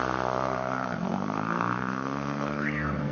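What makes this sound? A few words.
dirt bike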